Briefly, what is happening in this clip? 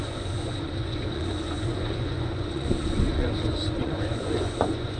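Boat engine running with a low rumble underneath.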